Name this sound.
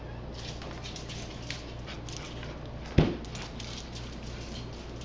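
dog claws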